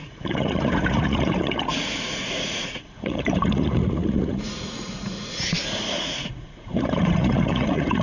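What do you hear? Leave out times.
A scuba diver breathing through an open-circuit regulator underwater.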